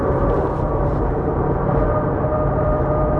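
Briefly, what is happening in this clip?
Toyota Vitz GRMN prototype's engine heard from inside the cabin, pulling hard on a circuit lap, with road and tyre noise underneath. The note holds steady.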